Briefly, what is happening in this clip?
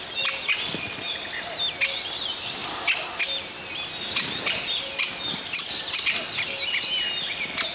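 Many songbirds singing and calling at once: a dense chorus of overlapping chirps and short whistles.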